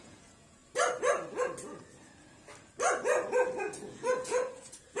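A dog barking in several short clusters of barks.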